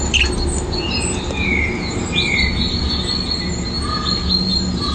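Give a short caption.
Pet budgerigars chirping softly. A few soft whistled notes come first.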